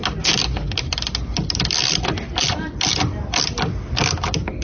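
Socket ratchet clicking in repeated short bursts as its handle is swung back and forth, run down on the bolt that secures the coolant header tank while the tank is refitted.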